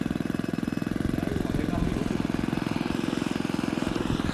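Engine of a radio-controlled scale Zero fighter model running steadily with a fast, even firing beat as it comes in low on its landing approach.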